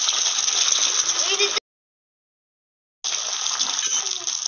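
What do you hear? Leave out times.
Egg omelette sizzling on a hot flat griddle (tawa).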